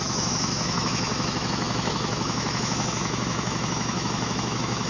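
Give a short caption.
Steady machine noise, like a small motor running.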